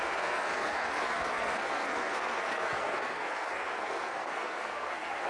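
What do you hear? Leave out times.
Lecture audience applauding steadily.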